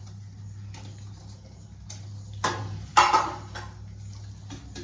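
A steel spoon stirring and scraping a flour mixture in a stainless steel bowl, with a short loud clatter of metal on metal about three seconds in, over a steady low hum.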